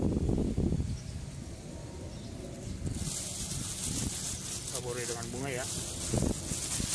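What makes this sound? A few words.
wind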